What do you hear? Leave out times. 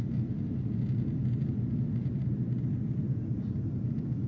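Steady deep rumble of engine and airflow noise inside the cabin of an Airbus A330-300 climbing out after takeoff, heard from a window seat over the wing.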